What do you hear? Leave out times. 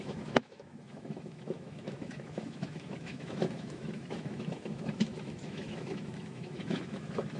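Jeep tires rolling slowly over loose, sharp talus rock, the stones crunching and grinding under the tires in a constant crackle over the low drone of the running vehicle.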